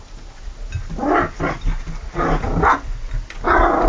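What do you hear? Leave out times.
Lab-retriever mix puppies growling in a run of short rough bursts.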